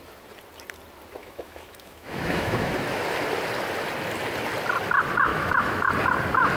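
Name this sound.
wind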